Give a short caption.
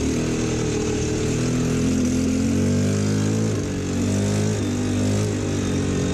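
ATV engine running while the quad is ridden along a gravel track, its pitch rising and falling as the throttle changes.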